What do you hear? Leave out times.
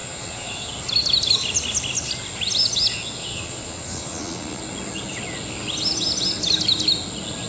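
White-browed wagtail (large pied wagtail, Motacilla maderaspatensis) singing.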